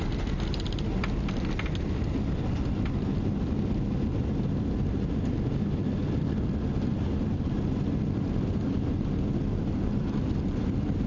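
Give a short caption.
Boeing 767 cabin noise during landing, a steady loud rumble of engines and airflow.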